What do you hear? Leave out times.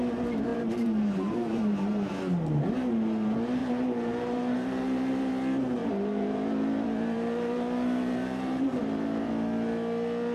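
Peugeot 106 rally car's four-cylinder engine heard from inside the cabin, running hard and repeatedly rising and falling in pitch as the car accelerates and slows.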